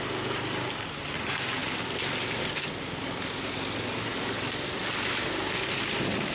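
Yamaha Aerox 155 scooter's single-cylinder engine running while riding, under steady wind noise on the microphone, with a few sharp clicks in the first half.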